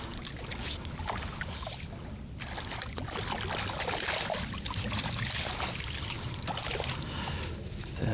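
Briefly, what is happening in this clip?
Spinning reel being cranked in two spells, a fine rapid whirring tick, as a hooked trout is played in, with splashing and rod-handling knocks.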